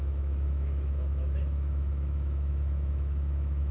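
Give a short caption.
A car driving at steady speed: a constant low engine and road drone with no marked revving.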